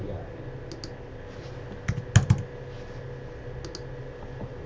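Computer keyboard keys typed a handful of times in scattered clicks, the loudest three close together about halfway through, over a faint steady hum.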